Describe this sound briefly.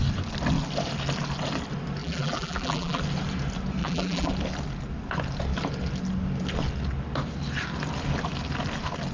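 Wooden spoon stirring shredded cheese into thick, sticky macaroni in a pan: a steady stirring sound.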